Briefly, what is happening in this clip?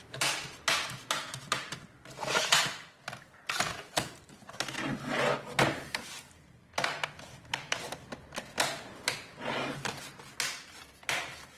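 Plastic clips of a laptop's bottom case snapping into place as its edges are pressed together.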